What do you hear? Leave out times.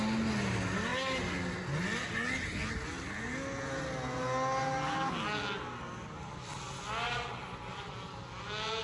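Mountain snowmobile's two-stroke engine revving hard in deep snow, its pitch rising and falling again and again.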